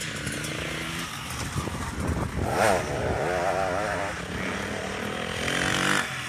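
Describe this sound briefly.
Enduro dirt bike engines running and revving on a muddy farm-field track, the pitch rising and wavering as the bikes climb through the gears and ride past.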